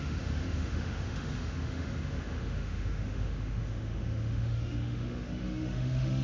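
Steady low engine rumble, with a low pitched hum growing stronger about halfway through.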